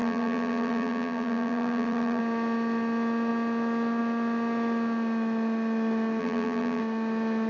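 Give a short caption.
Radio-controlled model airplane's engine running at high speed, heard close up from a camera on the plane with a steady rush of wind.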